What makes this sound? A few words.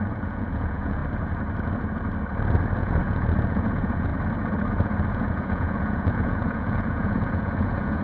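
ATV engine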